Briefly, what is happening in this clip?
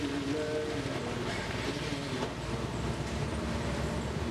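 Heavy diesel truck engines labouring under load as loaded trucks crawl through deep mud ruts, a steady low drone whose pitch shifts up and down with the throttle.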